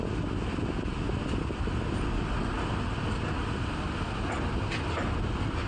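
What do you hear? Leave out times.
Passenger train moving slowly across a river bridge, heard from inside the carriage at an open window: a steady low rumble with scattered sharp clicks and knocks.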